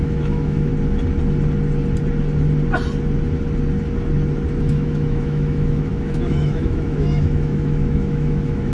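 Cabin noise inside a Boeing 787-9 rolling slowly on the ground after landing: a steady low rumble with a constant hum. A short rising squeak cuts through about three seconds in.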